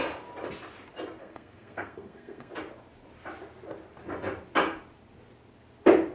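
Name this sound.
knocks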